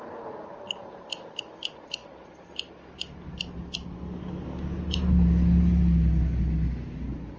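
A run of about ten sharp, irregular clicks from the electric bike as it slows, then a low rumble for about two seconds near the end.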